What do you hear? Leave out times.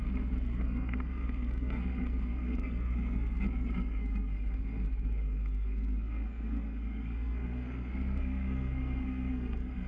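Polaris ATV engine running while the quad drives across rough grass, with a steady low rumble.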